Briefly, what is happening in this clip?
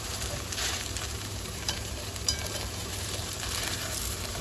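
Okonomiyaki batter of cabbage and oatmeal sizzling in a hot nonstick frying pan, with small clicks and scrapes of a spatula pressing it. A short, louder burst of sizzling comes late on, over a steady low hum.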